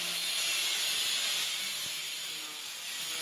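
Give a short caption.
Electric angle grinder with a cutting disc cutting into a marble slab: a loud grinding hiss over a motor whine whose pitch wavers up and down as the disc bites into the stone.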